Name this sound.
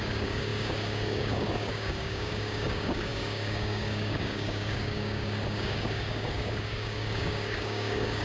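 speedboat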